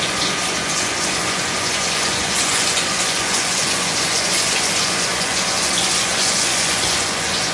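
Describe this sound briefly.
Bone-in steak searing in a hot skillet: a steady sizzle with fine crackles of fat.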